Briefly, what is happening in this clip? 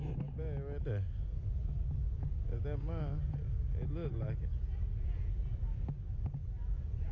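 Low steady rumble while riding a long airport escalator, with voices talking indistinctly at intervals over it.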